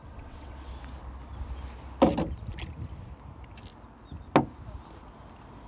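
Two sharp knocks about two seconds apart, from fishing gear being handled on a floating fishing platform, over a faint steady low background.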